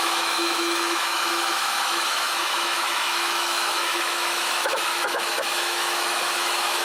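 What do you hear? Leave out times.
Handheld heat gun running steadily, its fan giving a constant hum under a rushing blast of air, as it blows across wet epoxy resin to spread the white into ocean-wave lacing.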